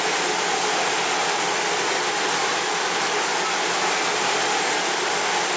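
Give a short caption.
Diesel train engines running loud and steady at a station platform.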